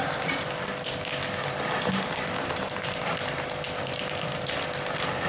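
Rats' claws scratching and pattering on wooden ramps and a plastic bucket rim: faint, irregular little clicks, with one louder thump about two seconds in.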